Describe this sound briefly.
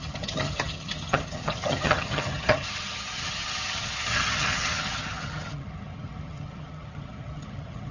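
Food sizzling in hot oil in a pot.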